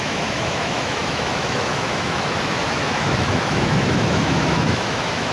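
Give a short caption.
Waterfall water rushing in a steady, even hiss.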